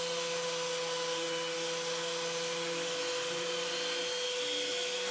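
Electric random orbit sander running steadily on a small oak picture frame, a constant motor hum and whine over a sanding hiss. Its pitch dips slightly a few times as it is worked over the wood.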